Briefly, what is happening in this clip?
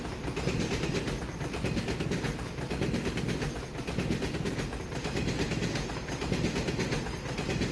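A twelve-car EMU3000 electric multiple unit rolling past: a loud, steady rumble of steel wheels on rail, threaded with a fast run of fine clicks as the cars go by.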